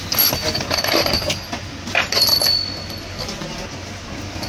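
Pointed metal lightning-arrester rods clinking and jangling against one another as they are handled in a tray, with sharp ringing clinks at about one second and again at about two seconds.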